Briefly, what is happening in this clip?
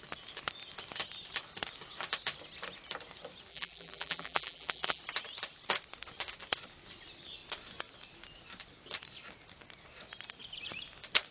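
A knife slicing an apple into rings on a wooden cutting board.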